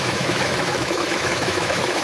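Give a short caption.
Water from a small spring-fed waterfall splashing steadily onto rocks.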